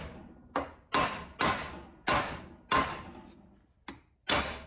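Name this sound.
hammer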